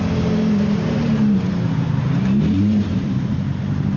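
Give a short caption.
Lamborghini Murciélago V12 engine revving and pulling away, its pitch climbing and falling again and again with the throttle.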